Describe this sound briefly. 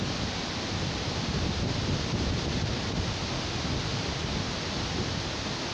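Steady rush of the Iguazú Falls, many cascades of swollen, muddy river water pouring over rock ledges into the gorge below. It is a dense, unbroken noise, heaviest in the low end.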